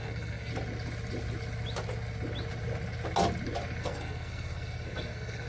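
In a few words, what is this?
knocks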